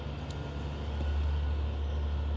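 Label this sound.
mechanical drone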